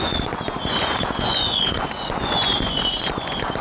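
Firecrackers going off in a rapid, continuous string of sharp cracks, with high whistles that fall in pitch about once a second.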